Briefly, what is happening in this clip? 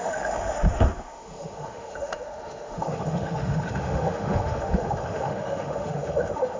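Scuba regulator breathing underwater.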